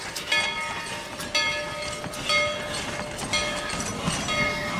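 Narrow-gauge passenger coaches rolling by: steel wheels clicking over the rail joints at an uneven pace, several clicks followed by a brief high metallic ring or squeal.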